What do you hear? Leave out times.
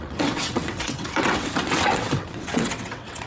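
Unpacking noises: packaging being handled and the zipper of an Oakley sunglasses case being pulled open in short, irregular strokes.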